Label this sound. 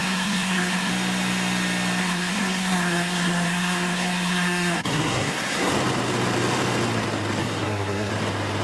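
blender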